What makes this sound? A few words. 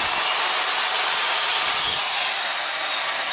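miter saw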